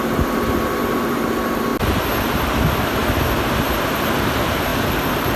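Steady hiss of workshop background noise, like fans or air conditioning running. A faint hum under it cuts off abruptly about two seconds in, and the hiss carries on slightly louder.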